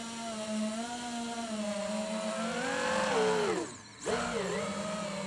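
FPV mini quadcopter's brushless motors and propellers whining steadily, climbing in pitch about two and a half seconds in, then falling away and nearly cutting out for a moment just after four seconds before spooling back up.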